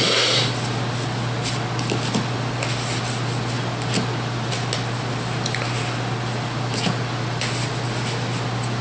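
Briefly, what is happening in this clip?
Trading cards being handled and sorted by hand: scattered soft clicks and slides of cards against each other.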